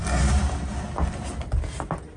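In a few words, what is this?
footsteps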